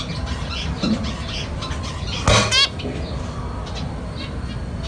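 Caged pied zebra finches calling: faint chirps throughout, then a sudden sharp knock about halfway through, followed at once by one short, buzzy call.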